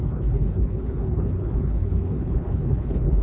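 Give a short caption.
Road noise inside a moving car's cabin at highway speed: a steady low rumble of tyres and engine with a constant hum.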